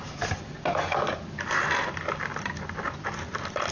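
Hands handling a clear plastic blister tray and in-ear earphones as they are unpacked: scattered light clicks and taps of plastic, with some rustling a little before the middle.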